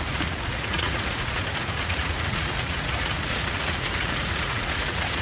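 Steady rain on a small sailboat's cabin top, heard from inside the cabin as an even hiss with scattered faint ticks of drops.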